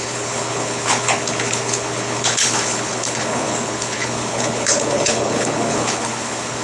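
Plastic track pieces of a Nano Habitat raceway set clicking and clacking as they are handled and clipped together: a handful of short sharp clicks, the loudest about two and a half seconds in.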